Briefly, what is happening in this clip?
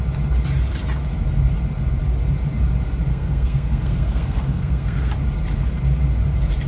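A steady low rumble of background noise, with faint, scattered paper rustles and light taps as the pages of a CD digipack's booklet are turned and the case is handled.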